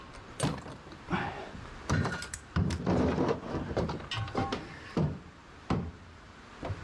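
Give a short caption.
Loose steel screws and bolts clicking and clinking onto a pickup magnet as it is scraped over the ribbed plastic liner of a vehicle tray.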